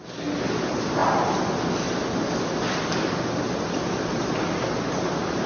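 Steady, even hiss of room tone and recording noise, fading in at the very start.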